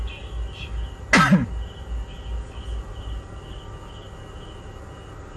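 A short falling vocal sound, like a grunt, about a second in, over a low pulsing beat that fades out about halfway through.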